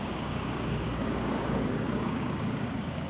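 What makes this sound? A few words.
background noise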